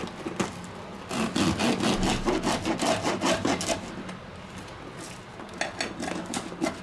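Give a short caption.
A kitchen knife sawing through the crisp, browned crust of a thick, domed stuffed pizza in short rasping strokes that come in bursts.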